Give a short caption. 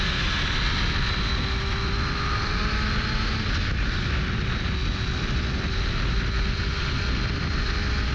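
1998 Suzuki GSX-R 600 SRAD's inline-four engine under way.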